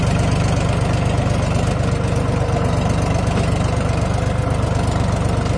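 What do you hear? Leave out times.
Farm tractor's diesel engine running steadily under load as it pulls a spring-tine cultivator through ploughed soil.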